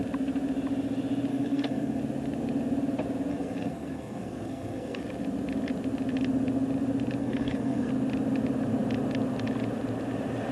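Car in motion heard from inside the cabin: a steady engine and road hum, with scattered light rattles that come more often near the end.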